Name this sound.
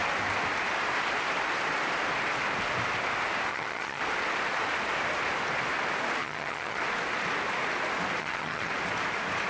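audience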